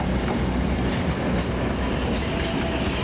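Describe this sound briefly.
Passenger trains running past at close range on an electrified line: a loud, dense rumble of wheels with clattering over the rail joints.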